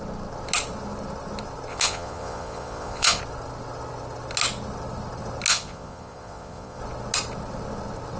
Sound effects > Objects / House appliances
MACHAppl-Blue Snowball Microphone Hair Dryer, Switch, On, Off Nicholas Judy TDC
A hair dryer switching on and off.
Blue-brand, Blue-Snowball, foley, hair-dryer, off, switch